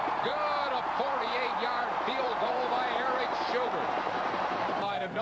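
Large stadium crowd of many voices cheering and shouting at a steady level after a made field goal.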